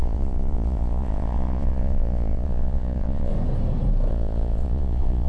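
Very deep, loud bass from a truck's car-audio subwoofer system, a heavy low rumble.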